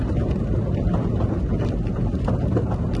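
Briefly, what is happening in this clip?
Steady low rumble of a vehicle driving on a dirt road, with wind noise, heard from inside the cab. A few sharp ticks are scattered through it.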